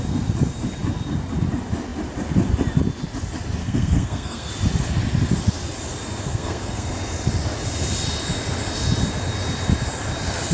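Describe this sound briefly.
NZR Ja class 4-8-2 steam locomotive working up a grade.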